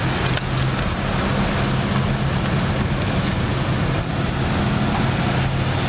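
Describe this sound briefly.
Steady low outdoor rumble of wind on the microphone with vehicle noise underneath.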